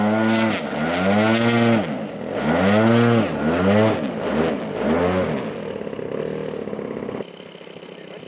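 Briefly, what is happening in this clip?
Model aircraft two-stroke petrol engine, a DLE 35 RA turning a 19x8 propeller, running on the ground. Late on it is revved up and throttled back several times, the pitch rising and falling with each run-up.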